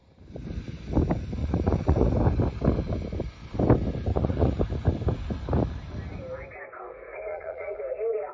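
A loud, irregular rumbling noise with a broad hiss for about six seconds, then it cuts to a single-sideband radio voice from the transceiver, thin and narrow with the bass and treble cut away.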